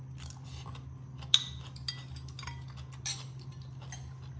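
Metal fork and spoon clinking against dishes: a few light clicks, with one sharper clink about one and a half seconds in. A steady low hum runs underneath.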